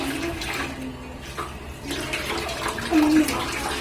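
Faucet running into a stainless steel sink, the stream splashing over hands and rubber balls in the basin.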